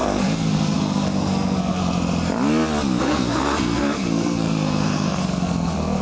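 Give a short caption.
Dirt bike engine, heard from the rider's helmet camera, revving up and down as the bike goes over sandy jumps.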